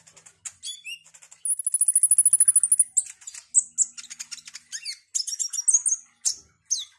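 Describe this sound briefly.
Caged male kolibri ninja sunbird singing lively: a dense run of short, high, thin chirps and twittering phrases.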